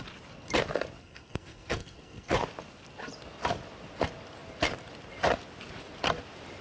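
Metal hoe blade chopping into hard red soil: about a dozen sharp strikes at a steady working pace, roughly one every two-thirds of a second.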